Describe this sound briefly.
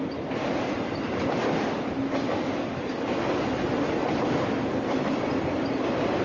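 CN freight train's autorack cars rolling steadily past: a continuous rumble of steel wheels on rail, with irregular clicks as the wheels cross rail joints.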